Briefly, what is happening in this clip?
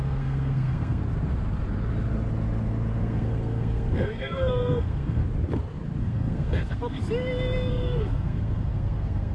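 Cabin sound of a 1979 Alfa Romeo Alfetta 2.0, its twin-cam four-cylinder engine running steadily at highway cruising speed with road noise. The engine note steps in pitch a few times as speed changes.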